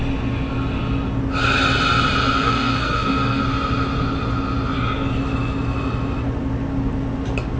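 A long, slow breath out through the nose into hands held over the face: a soft hiss that starts suddenly about a second in and fades away over about five seconds. A single faint click comes near the end.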